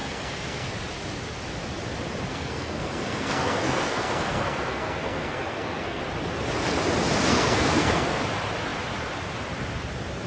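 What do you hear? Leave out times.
Sea waves breaking on a beach: a steady rush of surf with four louder surges, three of them starting with a sudden crash and slowly washing away.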